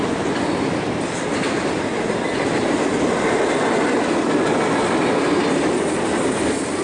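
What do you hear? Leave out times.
Freight train of tank cars and flatcars rolling past, a steady, unbroken rumble of steel wheels on the rails.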